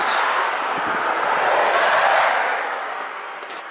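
A passing vehicle: an even rush of road noise that swells to a peak about two seconds in and then fades away.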